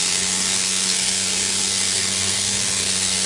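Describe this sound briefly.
Compressed air from an air compressor's nozzle hissing loudly and steadily as it blasts a handheld fidget spinner, driving it at high speed.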